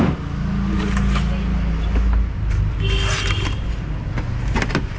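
A motor vehicle engine running steadily, with a sharp knock just after the start and another near the end.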